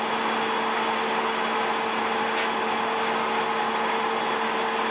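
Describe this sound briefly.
Steady hum of two held tones over an even hiss, unchanging in level.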